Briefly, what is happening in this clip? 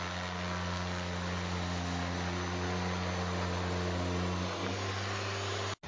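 Festool TPE-RS 100 carpet remover running steadily under load, its motor-driven blade scraping glued carpet residue off the floor.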